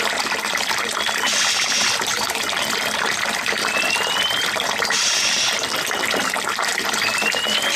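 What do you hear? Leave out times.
Steady trickle of running water in a shallow bird bath, with an Oriental magpie-robin splashing as it bathes.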